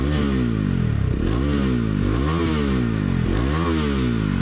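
Bajaj Dominar 400's single-cylinder engine, heard through its stock exhaust, revved about four times at standstill. The pitch rises and falls with each blip of the throttle.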